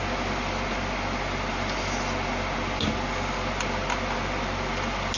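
Steady hum of an air conditioner running. A few sharp clicks of a tool working on the plastic tube being taken apart, the loudest about two and a half seconds in and another near the end.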